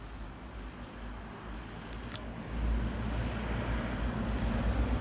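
A car driving up the road and passing close by, its tyre and engine noise growing louder about halfway through, with a strong low rumble.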